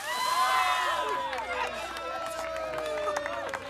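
Buckets of ice water dumped over several people at once: a rush of splashing water in the first second, then long shrieks and yells at the cold.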